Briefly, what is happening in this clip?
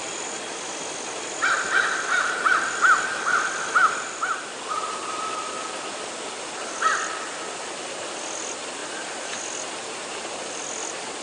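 Birds calling in woodland.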